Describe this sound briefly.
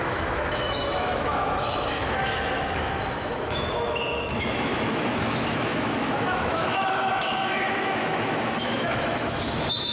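Basketball being dribbled on a hardwood court during play, with voices calling out in the gym throughout.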